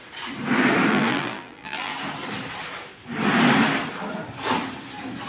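Rough scraping of tools through wet concrete and gravel on a floor being poured, in long swells about every two to three seconds.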